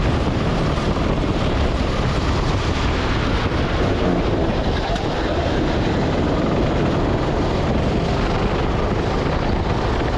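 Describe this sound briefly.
Onboard sound of a go-kart driven at racing speed: its engine running steadily under load, mixed with wind buffeting the microphone, loud and unbroken.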